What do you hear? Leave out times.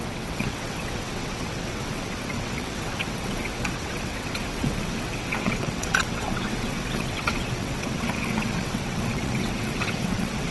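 Kayak paddling: the paddle blades dip and water drips and laps at the hull in soft, scattered splashes.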